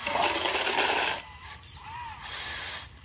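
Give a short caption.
Electric motors of a 1:14-scale RC Caterpillar 988 wheel loader whining, the pitch rising and falling again and again as the controls are worked, over a steady low hum.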